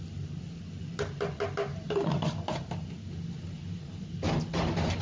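Kitchen utensils tapping and clattering while spice powder is added to a pan: four quick sharp taps about half a second in, a short clatter, then two louder knocks near the end, over a faint steady hum.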